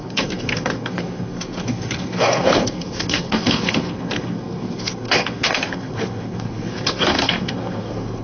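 Mini pruning shears snipping through thin twigs: a series of sharp snips and clicks in short clusters every second or two.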